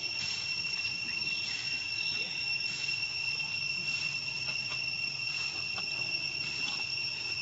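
Insects calling in a steady, continuous high-pitched drone, with a faint pulse about once a second.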